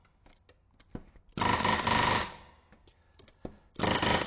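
Pneumatic rivet gun back-riveting aluminium rivets into an aircraft wing tank skin: two short bursts of rapid hammering, one a little past one and a half seconds in and one near the end, each under a second long.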